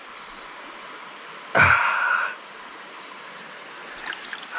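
Shallow mountain creek running over rocks, a steady water hiss. Two brief louder noisy rushes break through it, one about two seconds in and one at the end.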